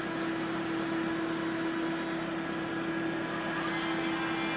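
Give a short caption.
Electric hydraulic pump motor of a Linde K10 tri-lateral man-up order picker running with a steady whine as the tri-lateral head turns the forks.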